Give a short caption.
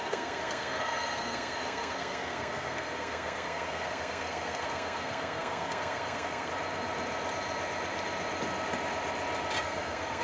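Class 66 diesel locomotive's EMD two-stroke V12 engine running under load with a steady whine as it hauls a freight train slowly past.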